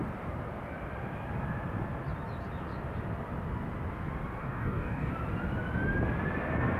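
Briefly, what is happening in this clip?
Airbus A321 jet engines spooling up.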